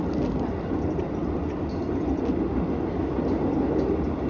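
Steady rumble of a moving passenger train heard from inside the carriage, with a few faint clicks over it.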